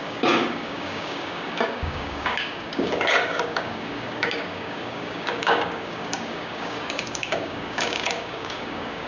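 Irregular metallic clicks and scrapes of a temperature sender being threaded into a marine diesel engine and tightened with hand tools, with a quick run of ratchet-like clicks about six and a half seconds in, over a steady low hum.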